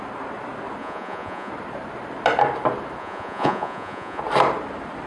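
Three short clusters of knocks and clatters, about a second apart, from a hard object being handled and set down, over a steady hiss.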